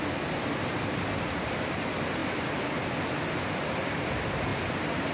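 Heavy tropical rain pouring down in a steady, even downpour.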